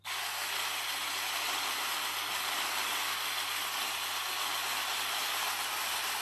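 Corded hand blender with a whisk attachment switching on a moment in and running steadily, whisking in a plastic bowl.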